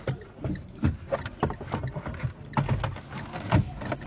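Plastic dashboard trim panel with its air-vent grille pressed into place by hand: a run of sharp clicks and taps as its pins and clips snap into their mounts, the loudest about three and a half seconds in.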